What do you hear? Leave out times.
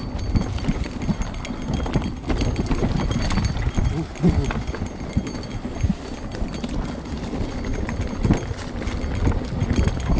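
Mountain bike riding over rocky singletrack: a continuous rumble and clatter of tyres, fork and chain over loose stones, with frequent sharp knocks as the wheels hit rocks.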